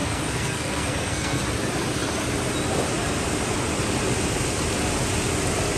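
Steady, even sizzle of fish deep-frying in a large wok of hot oil.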